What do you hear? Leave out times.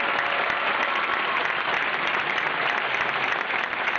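Audience applauding steadily: many people clapping at once in a dense, even patter.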